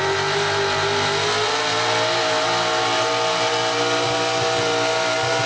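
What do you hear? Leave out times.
A modified gas-class 4x4 Ford pickup's engine at full throttle, pulling a weight sled.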